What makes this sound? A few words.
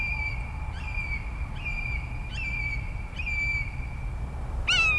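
common buzzard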